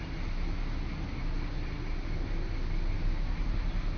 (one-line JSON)
{"title": "Sanxia, New Taipei City - Old abandoned house", "date": "2012-07-08 08:17:00", "latitude": "24.88", "longitude": "121.38", "altitude": "95", "timezone": "Asia/Taipei"}